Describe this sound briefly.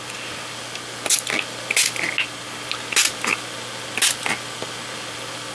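Small pump spray bottle of Brutus Monroe Surface spray ink spritzed onto ceramic tiles: about a dozen short hissing puffs at irregular intervals.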